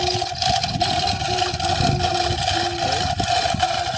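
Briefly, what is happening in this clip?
A steady mechanical hum like a small engine running, one constant tone over a rough low rumble.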